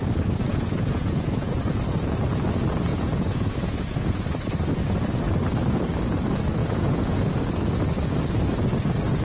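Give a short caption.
Helicopter running steadily, heard from on board: a constant rotor and engine noise with a steady high whine over it.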